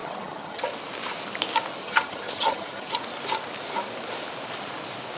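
Wooden spoon stirring sausage and hash browns in a cast iron Dutch oven, a soft click about twice a second as it knocks the pot, stopping about three and a half seconds in. A steady chorus of insects chirring goes on throughout.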